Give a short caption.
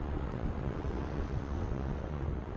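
Wind rushing over the microphone of a camera on a moving bicycle, a steady low rumble throughout.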